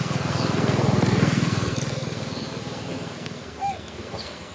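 A small motor vehicle passing by: its engine hum grows louder, is loudest about a second in, then fades away. Short high bird chirps sound over it, with one louder chirp near the end.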